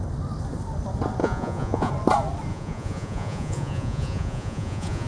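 A few short animal calls and clicks in quick succession, about one and a half to two and a half seconds in, over a steady outdoor background.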